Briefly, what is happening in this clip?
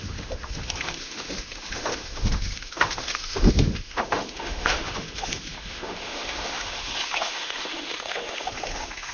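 Water splashing and dripping.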